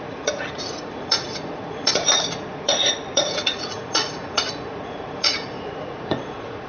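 Metal spoon clinking and scraping against a metal pot about once a second while soy-sauce marinade is scraped out of it into a bowl of eggs.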